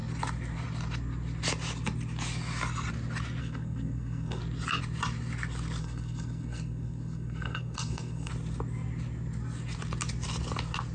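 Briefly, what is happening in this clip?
A small paperboard box being opened and its insert pulled out by hand: faint scraping and rustling of the card with scattered sharp clicks and taps.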